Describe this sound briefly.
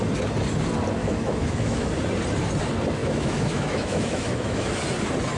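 Loaded railroad flatcars of a freight train rolling past close by: a steady, loud rumble of steel wheels on the rails, with scattered sharp clicks from the wheels and trucks.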